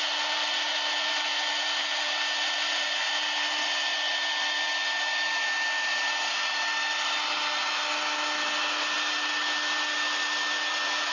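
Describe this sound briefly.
Philicam FLDM1325 CNC router's spindle running at high speed while its bit carves a 3D relief into wood: a steady whine with constant high tones over a hiss.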